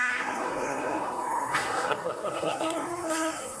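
Several ships' horns in the bay sounding long, overlapping blasts to mark the New Year. One held chord gives way to another about half a second in, then fades near the end.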